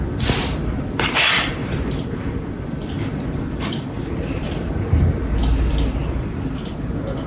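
Light knocks and clicks of tableware being handled on a table: two sharper knocks about a half and one and a half seconds in, then scattered small clicks.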